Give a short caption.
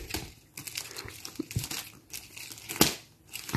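Gift-wrapping paper crinkling and rustling in irregular crackles as a wrapped present is handled.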